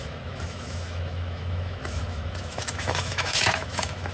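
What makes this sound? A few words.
handling noise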